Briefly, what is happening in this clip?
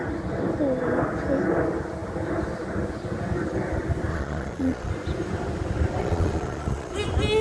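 A commuter train passing along the tracks.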